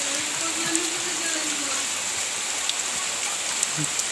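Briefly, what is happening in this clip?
Steady rain hiss.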